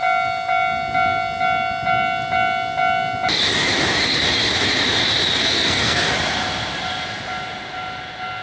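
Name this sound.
crossing bell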